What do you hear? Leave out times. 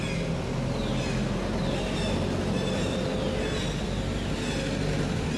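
Outdoor ambience.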